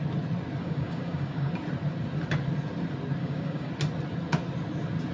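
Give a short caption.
Wooden spatula stirring and tossing glass noodles in a frying pan, with scattered clicks and knocks against the pan.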